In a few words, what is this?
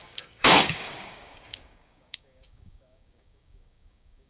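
revolver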